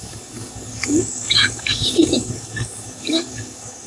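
Baby monkey drinking from a milk bottle, making three short rising grunts about a second apart, with small sucking clicks between them.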